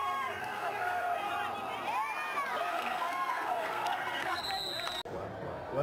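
Football crowd yelling and cheering during a play, many voices overlapping. Near the end a referee's whistle blows for about half a second, then the sound cuts off suddenly.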